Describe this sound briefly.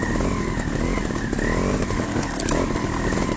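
Trials motorcycle engines running at low speed on a snowy trail, the revs rising and falling with the throttle.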